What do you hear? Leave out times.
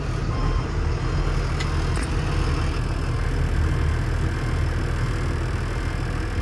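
Ford Super Duty catering truck's engine running steadily, heard from inside the cab as a low hum.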